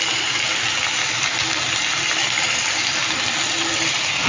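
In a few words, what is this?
frying pan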